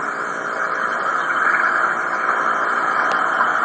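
Steady midrange hiss-like noise from TV audio recorded onto a cassette through the air, with no voices, and a faint click about three seconds in.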